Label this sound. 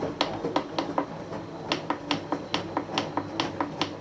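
clicks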